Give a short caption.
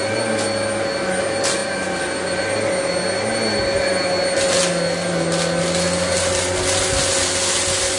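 Bissell PowerLifter Pet upright vacuum cleaner running steadily with a constant motor whine.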